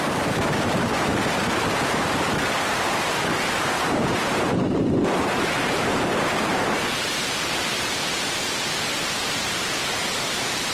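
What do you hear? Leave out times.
Steady rushing wind on a skydiver's helmet camera during the aircraft exit and freefall.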